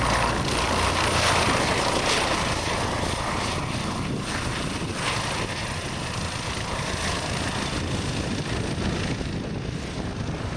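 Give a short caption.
Bell/Agusta AB-609 tiltrotor flying.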